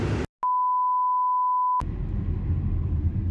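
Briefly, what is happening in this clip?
A low rumbling noise.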